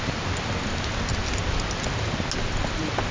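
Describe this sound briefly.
Wood campfire crackling: scattered sharp pops over a steady hiss and low rumble.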